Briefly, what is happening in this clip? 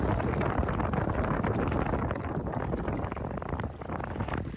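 Strong wind buffeting the microphone.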